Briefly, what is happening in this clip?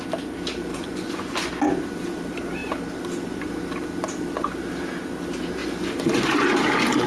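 Two sharp metal clinks of a saucepan against a stainless steel stock pot, over a low steady hum.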